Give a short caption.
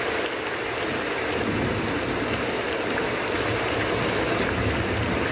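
Heavy rain falling steadily on a tin roof, with runoff streaming off the roof edge.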